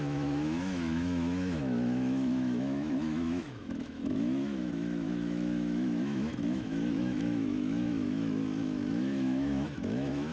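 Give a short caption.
Husqvarna TE 300 two-stroke enduro bike's engine, ridden through snow.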